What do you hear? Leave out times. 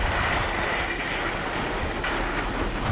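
Skis sliding and scraping over packed snow at speed, with wind rushing over the microphone.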